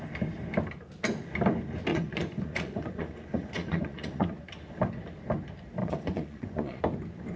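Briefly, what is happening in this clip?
A tractor hydraulic cylinder rod knocking and clanking against a steel bench vise as it is set in the jaws and the vise is tightened on its eye.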